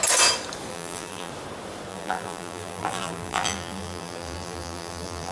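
A steel spoon stirring semolina batter in a glass bowl, with a few sharp clinks of spoon on glass. A short loud hiss comes just after the start.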